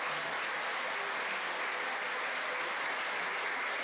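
Audience applauding steadily: a dense, even clapping that holds at a constant level.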